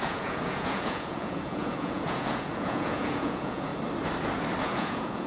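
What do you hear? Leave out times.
Alstom X'Trapolis electric suburban train pulling away.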